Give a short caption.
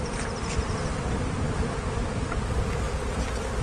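Honeybees buzzing steadily around an open hive.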